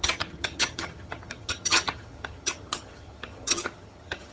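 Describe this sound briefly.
13 mm wrench on a bicycle saddle's clamp bolt, clicking and clinking in quick irregular runs of short metallic ticks as the bolt is tightened onto the seat post.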